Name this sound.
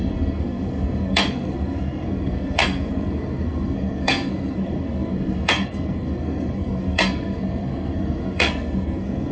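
metronome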